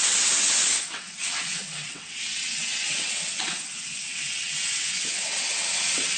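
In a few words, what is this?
spray gun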